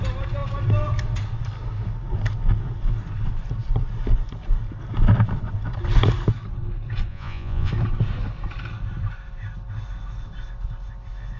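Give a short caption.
Steady low rumble of wind and movement on the microphone, with faint voices and scattered sharp clicks.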